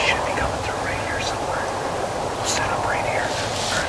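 A man whispering in two short spells, faint against near silence.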